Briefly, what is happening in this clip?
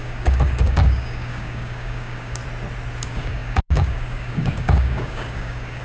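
Computer keyboard typing in short spurts of a few key presses at a time, over a low steady hum.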